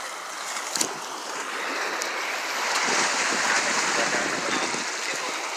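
Sea waves washing against the rocks, with wind, swelling a little in the middle. A sharp click about a second in.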